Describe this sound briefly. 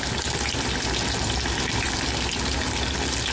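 Tofu frying in hot oil: a steady sizzle full of fine crackling pops.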